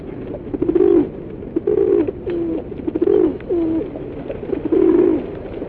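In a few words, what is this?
pigeon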